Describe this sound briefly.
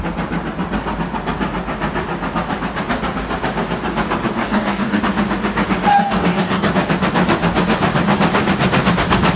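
Steam locomotive working hard at the head of a passenger train, its exhaust beats coming fast and even and growing steadily louder as it approaches.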